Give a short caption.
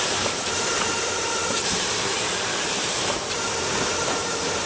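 Hot-air seam sealing machine blowing a steady hiss of hot air while it seals tape onto tent fabric, with a faint whine that comes and goes.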